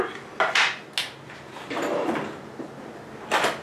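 Kitchen handling noises: a few short scrapes and knocks as jars are picked up and moved on the worktop, about a second in and again near the end.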